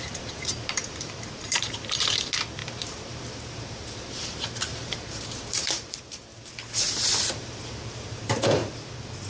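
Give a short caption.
Steel saw chain links clinking and jangling, with scattered sharp clicks and knocks, as a chain and guide bar are fitted onto a Stihl MS 193 chainsaw. A low steady hum runs underneath.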